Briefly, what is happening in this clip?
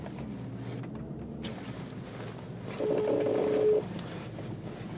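Telephone ringing tone heard over a speakerphone.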